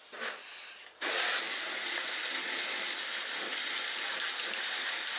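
Garden hose spray nozzle turned on about a second in, spraying water in a steady hiss against a car's side to rinse off spilled DEF fluid before it crystallizes.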